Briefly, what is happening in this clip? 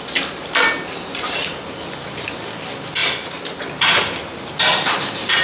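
Chopsticks knocking and clinking against ceramic bowls while people eat, a handful of sharp clicks scattered irregularly.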